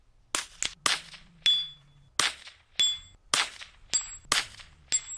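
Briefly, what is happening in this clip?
A small steel shooting target struck again and again by small-calibre shots.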